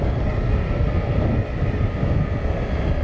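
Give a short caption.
Honda CRF250L's single-cylinder engine running steadily as the motorcycle rides along a loose cinder dirt track, under heavy wind rumble on the helmet-mounted microphone.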